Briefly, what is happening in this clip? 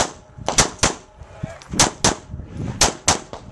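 Rapid pistol fire: dozens of shots, mostly in quick pairs, in strings with short pauses between them.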